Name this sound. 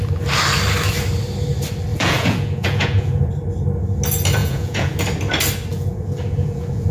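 workshop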